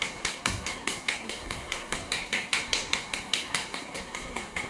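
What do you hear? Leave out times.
Rapid, steady hand percussion on a patient's back: a continuous run of quick dull pats, chest physiotherapy meant to loosen secretions in the lungs.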